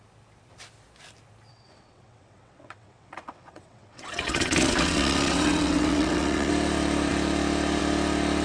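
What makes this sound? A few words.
generator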